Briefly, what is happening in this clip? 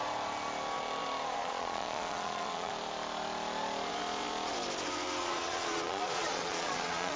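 Two-stroke chainsaw running on hemp oil fuel, its throttle opened and closed over and over so the engine pitch rises and falls.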